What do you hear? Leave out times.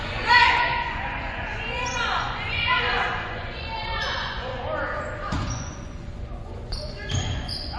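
A basketball bouncing on a hardwood gym court during live play, with many scattered knocks, amid players' and coaches' distant voices calling out in a large hall.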